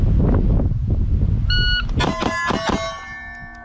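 A quick string of about four pistol shots at steel targets. The struck plates clang and keep ringing as the tone fades. A single plate ring comes just before the string.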